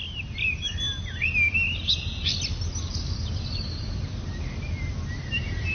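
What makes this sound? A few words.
bird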